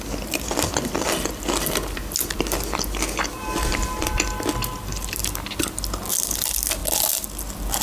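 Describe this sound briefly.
Close-up biting and chewing of a crisp fried pastry with a red fruit filling: irregular sharp crunches of the crust between softer chewing.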